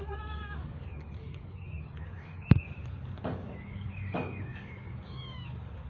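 Kittens mewing: a meow just after the start, then several thin, high-pitched mews. A sharp knock about two and a half seconds in is the loudest sound, with a couple of softer knocks after it.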